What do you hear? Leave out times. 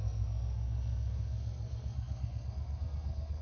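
Passenger train passing.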